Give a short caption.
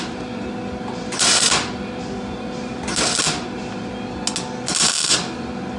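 Electric welder laying a series of short tack welds on a steel quarter panel where it meets the rocker: about eight separate bursts of crackling.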